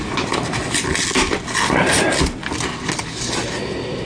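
Cardboard mailer and a paper envelope being handled and pulled open: a quick run of crackles, rustles and light taps that goes quieter after about three seconds.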